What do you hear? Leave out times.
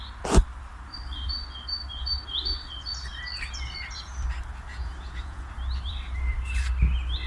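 Songbirds singing.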